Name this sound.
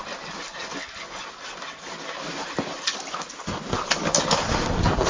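footsteps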